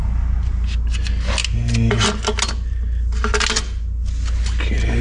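Packaged metal parts being handled out of a shipping crate: crinkling packaging and light metal clicks in two short flurries, over a steady low hum.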